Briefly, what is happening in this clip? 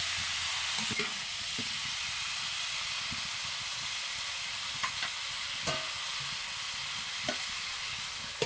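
Raw chicken pieces sizzling in hot oil in a wok while a ladle stirs and scrapes them.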